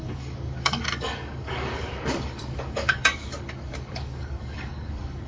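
Small serving spoons clinking against a ceramic sauce bowl and the sauce trays: a few short sharp clinks, the strongest a pair about three seconds in, over a steady low hum.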